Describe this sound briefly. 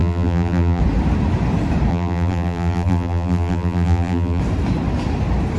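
Freight train tank cars and flatcars rolling past: a steady low rumble of steel wheels on rail with occasional light clicks.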